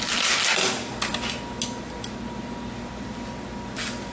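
Metal serving utensils (tongs and a spoon) clicking and scraping against a baking sheet of chicken wings, a quick run of clicks about half a second in and a few lighter ones after, then more clicks near the end.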